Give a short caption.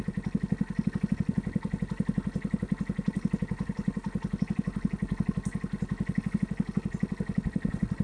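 Custom Yamaha Blaster quad's swapped-in Suzuki 500cc twin-cylinder motorcycle engine idling steadily, with an even, fast exhaust pulse.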